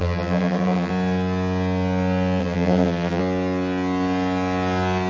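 San Jose Sharks' arena goal horn sounding one long, steady, low-pitched blast, signalling a goal. It starts abruptly and cuts off just before the end.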